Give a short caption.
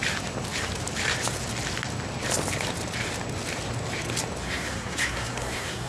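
Footsteps on a concrete sidewalk, with a sharp click now and then that stands out above the steps: a dog-training clicker.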